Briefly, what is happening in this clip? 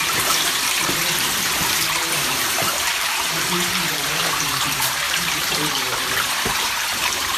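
Shallow creek water trickling and running over rocks: a steady, even hiss.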